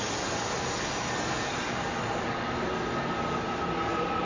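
Kintetsu Minami-Osaka Line electric train running at the platform with a steady rumble; about two seconds in, several steady whining tones from its running gear come in over the rumble.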